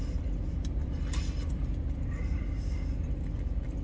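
Steady low hum of a truck heard from inside its cab, with a few faint clicks and the rustle of a paper sandwich wrapper.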